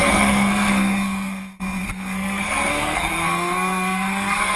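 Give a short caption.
Kawasaki Ninja 250R's parallel-twin engine heard onboard at track speed, its pitch climbing and falling over and over as the rider accelerates, shifts and brakes, over a steady rush of wind on the microphone.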